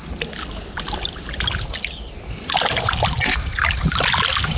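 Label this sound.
water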